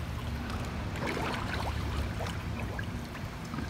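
Swimming-pool water lapping and trickling, with faint small splashes and drips over a low steady rumble.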